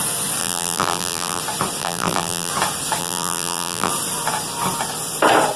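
Diced calabresa sausage, corn and tomato sizzling in oil in a frying pan, while a silicone spatula stirs the mix and knocks against the pan a few times.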